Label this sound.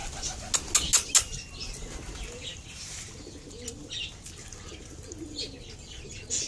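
pigeon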